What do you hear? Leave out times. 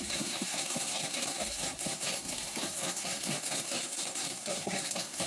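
Wire balloon whisk beating an egg, sugar and oil batter in a glass bowl.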